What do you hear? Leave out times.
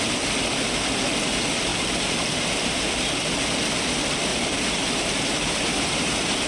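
Water from a garden fountain splashing and falling in a steady, unbroken rush.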